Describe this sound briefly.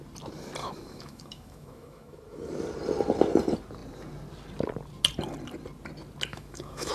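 Close-up eating sounds: biting, crunching and wet chewing of food eaten by hand, in many short sharp clicks.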